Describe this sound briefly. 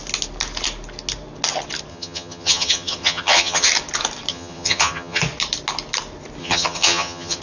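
A pack of NBA Hoops Premium basketball cards being torn open by hand, its plastic wrapper rustling and crackling in short, irregular bursts.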